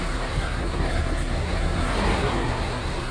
Shimen, New Taipei City - Waves
桃園縣 (Taoyuan County), 中華民國, June 2012